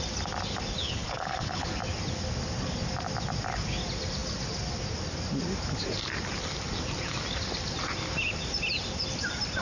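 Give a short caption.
Forest ambience: a steady high insect drone with scattered short bird chirps and calls.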